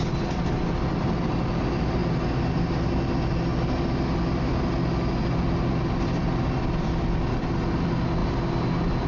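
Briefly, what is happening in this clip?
MAN-chassis Wright Meridian bus heard from the rear of the saloon while under way: a steady engine drone with the high, vacuum-cleaner-like whine of its engine cooling fan ("hoovering") drifting up and down in pitch.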